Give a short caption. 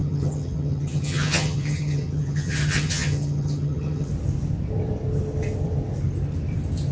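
Soft, wet handling sounds of raw thick-cut bacon strips being peeled back and laid across one another on plastic wrap, a few faint squishes and rustles over a steady low hum.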